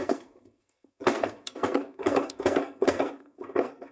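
Agitator of an Electrolux LTE 12 top-load washing machine being yanked and wiggled on its shaft: a run of knocks and rattles, about three or four a second, with a short pause about a second in. The agitator is stuck and is not coming off.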